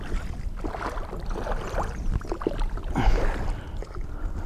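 A one-man pontoon boat being rowed: oar blades swishing and splashing through the water, with scattered short knocks from the oars and frame. Wind rumbles low on the microphone throughout.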